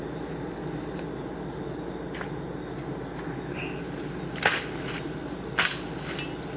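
Crickets trilling steadily at a high pitch. From about four and a half seconds in come three sharp whacks, a long stick being swung down into the undergrowth.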